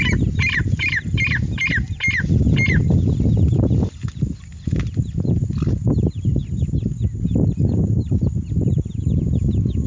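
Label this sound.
francolin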